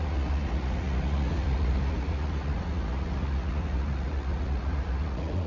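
City street traffic: a steady low rumble from a public bus's engine running close by, with the noise of passing road traffic.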